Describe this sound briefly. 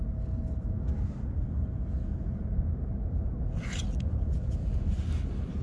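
Steady low rumble of wind buffeting the microphone on an open beach.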